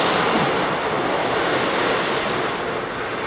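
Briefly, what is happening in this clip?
Diesel-hauled merry-go-round coal train passing beneath.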